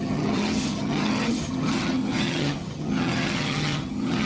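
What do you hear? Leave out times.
Purpose-built off-road competition buggy's engine running hard under load.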